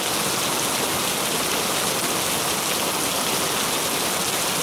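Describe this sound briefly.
Heavy rain falling in a steady, even hiss, with scattered faint ticks of single drops.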